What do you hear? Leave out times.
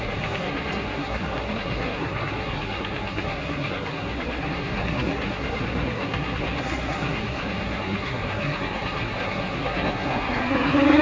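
Steady low mechanical hum, like an engine running.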